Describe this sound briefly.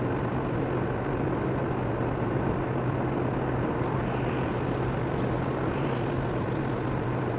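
Steady road and engine noise inside a car cruising at about 90 km/h on a motorway: an even tyre rumble over a low, constant drone.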